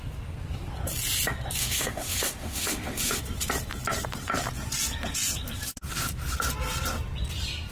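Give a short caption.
Stone roller of a shil-nora being worked over the flat grinding stone, crushing dry puffed rice into powder.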